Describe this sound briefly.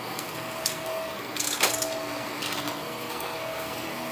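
HART cordless stick vacuum running on carpet, with a steady motor whine and a few sharp clicks and rattles as bits of debris are sucked up. It grows louder late on as the vacuum comes closer.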